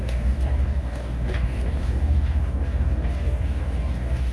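Steady low rumble, with a few faint clicks and ticks over it.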